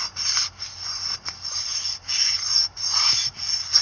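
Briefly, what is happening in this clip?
Oiled blue shop towel rubbing around the inside of a KLX140 big bore motorcycle cylinder's bore in quick, irregular wiping strokes, scrubbing rust and dirt off the cylinder wall.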